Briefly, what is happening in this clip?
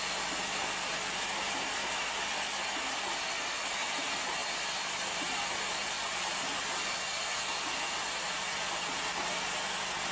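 Automatic clothes peg assembly machine running: its vibratory bowl feeders hum, under a steady, dense, hiss-like machine noise.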